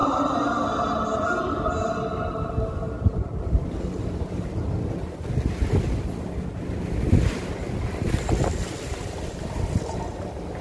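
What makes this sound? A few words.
mosque ambience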